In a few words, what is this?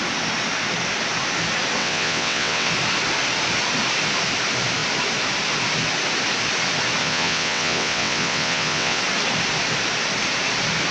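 rain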